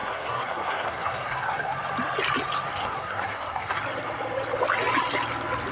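River water lapping and trickling against the bank as small waves come in, with a few light splashes. Under it runs the low, steady hum of a boat motor, growing a little louder toward the end.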